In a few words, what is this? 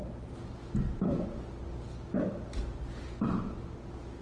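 footsteps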